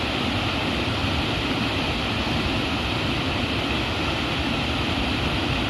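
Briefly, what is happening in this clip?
Steady rushing of a small waterfall, stream water pouring over a ledge and splashing onto rocks below, even and unbroken throughout.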